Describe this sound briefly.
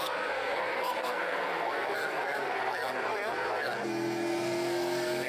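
A pack of NASCAR Pinty's Series V8 stock cars racing at speed, many engines at full throttle sweeping past with shifting pitches.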